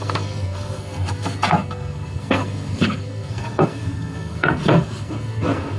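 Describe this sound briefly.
Bamboo plates and cups being handled and set down: about half a dozen sharp wooden knocks and clacks at irregular intervals, over a faint steady hum.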